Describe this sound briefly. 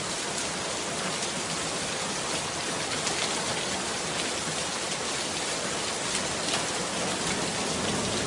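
Steady, even hiss of noise with faint scattered ticks.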